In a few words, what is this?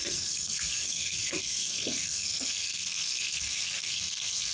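frying food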